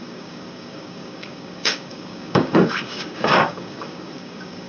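A single sharp plastic click about two seconds in, then a few duller knocks and taps: a Distress marker being uncapped and handled, with the cap and pieces set down on the craft table.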